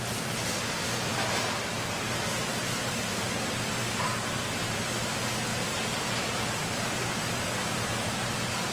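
Steady rushing hiss of running water, with a faint low hum underneath.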